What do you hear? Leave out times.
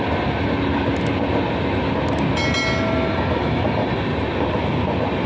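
Indian Railways passenger train passing at speed, its horn sounding two long blasts.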